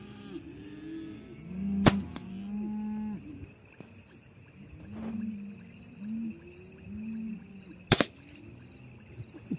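Two sharp shots from an R2800s bullpup air rifle, about six seconds apart. Low arching animal calls repeat between them.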